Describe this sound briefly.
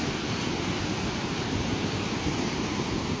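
Steady rush of a muddy flash-flood surge pouring down a dry riverbed, with wind buffeting the microphone.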